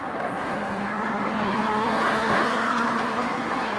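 Road traffic: a passing vehicle's noise swells up to a peak about two and a half seconds in, over a steady low hum.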